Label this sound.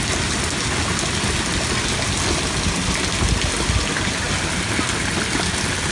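thunderstorm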